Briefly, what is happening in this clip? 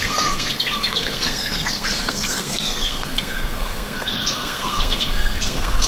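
Bush ambience: many birds chirping and calling over a background of insects.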